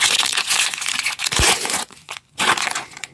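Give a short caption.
Foil wrapper of a Topps baseball card pack being torn open and crinkled by hand.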